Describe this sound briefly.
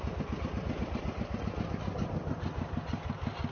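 Công nông farm truck's single-cylinder diesel engine chugging steadily with a rapid, even beat as it pulls a load of sand along a lane.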